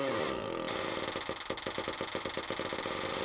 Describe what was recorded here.
Second of my three favourite doors. Creaky hinges of a large metal door recorded with two AKG C 411 contact microphones placed on different parts of the door near the hinges Creaky hinges of a large metal door recorded with two AKG C 411 contact microphones placed on different parts of the door near the hinges and a Sound Devices 702 Field recorder